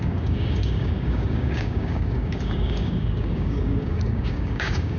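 Light rustling and scattered clicks from handling a freshly cut cauliflower head and its large leaves, over a low steady rumble. A sharp click comes at the very start and another near the end.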